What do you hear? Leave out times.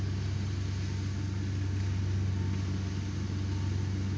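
John Deere tractor's diesel engine running steadily while it tows a mower cutting grass.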